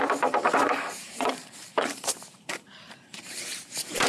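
Hockey shots off a plastic shooting pad: an Easton RS65 stick's blade clacking against pucks and the pad. A quick run of sharp clacks comes in the first second and a few single clicks follow. The loudest crack of a shot comes about four seconds in.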